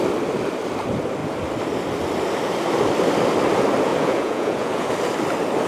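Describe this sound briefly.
Heavy surf washing and breaking over a rocky shore in a rising swell, a steady rushing with some wind on the microphone.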